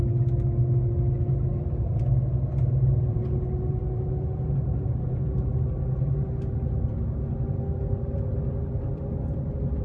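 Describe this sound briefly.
Cabin noise of the Shanghai Maglev (Transrapid) train accelerating: a steady low rumble with a whine that rises slowly and evenly in pitch as the train speeds up from about 80 to 130 km/h.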